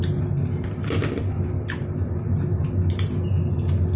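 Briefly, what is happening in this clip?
Chopsticks clicking and tapping against a plate and bowl while eating: several short sharp clicks.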